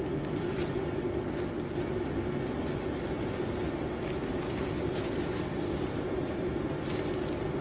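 A steady low droning hum, with a few faint rustles of stiff paper sheets being lifted and laid down.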